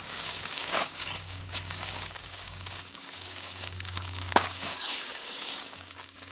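Camouflage rain poncho crinkling and rustling as a pistol-style mini crossbow is handled and cocked, with a few sharp clicks, the sharpest about four and a half seconds in.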